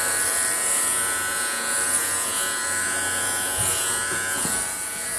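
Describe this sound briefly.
Electric pet grooming clipper running with a steady buzz as it clips a schnauzer puppy's coat.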